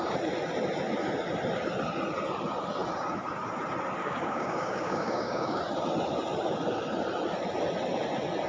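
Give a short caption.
Steady rushing of water flowing along a shallow ditch, a continuous hiss with slowly sweeping shifts in tone.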